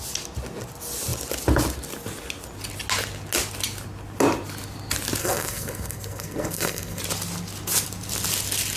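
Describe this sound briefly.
Clear plastic shrink-wrap being torn and peeled off a Blu-ray case.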